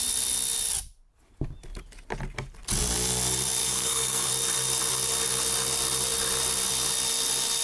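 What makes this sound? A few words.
cordless ratchet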